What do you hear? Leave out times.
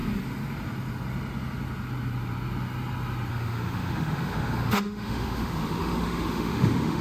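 Road traffic: cars and heavy trucks driving past close by, their engines running.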